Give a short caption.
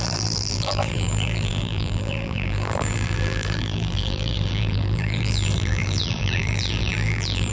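Outdoor ambience: small songbirds chirping in short, repeated calls over a steady low rumble, with a couple of sharp clicks.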